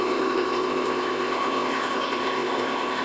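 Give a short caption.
Radio-controlled scale truck running slowly past at close range.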